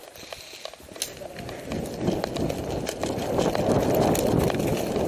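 Footsteps of a person running over rough ground with rustling, starting about a second in and growing louder, with many irregular sharp cracks and clicks.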